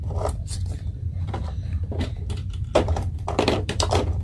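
Small plastic toy figures being set down and knocked together on the plastic shelf of a toy dollhouse tower: a scattering of light clicks and taps, busier in the second half.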